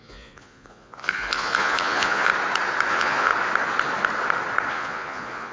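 Audience applauding, starting about half a second in and dying away near the end, with a number of sharp individual claps standing out.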